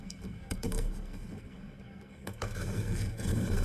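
Light clicks and taps of a sealed box and its packaging being handled, a few sharper ones spaced irregularly, over a steady low hum.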